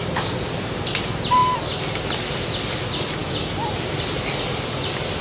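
Birds chirping in forest: a string of short falling chirps, about three a second, over a steady low background hum, with one brief clear call about one and a half seconds in.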